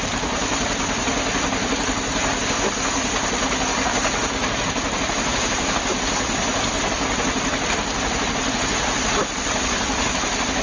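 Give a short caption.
Belt-driven threshing machine at work: a steady, dense mechanical din from the running thresher and its straw blower.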